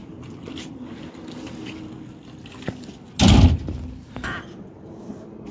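A single loud thump about halfway through, followed by a smaller knock a second later, against faint scattered clicks and rustles.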